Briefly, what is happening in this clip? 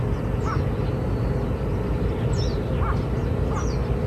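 Wild birds calling.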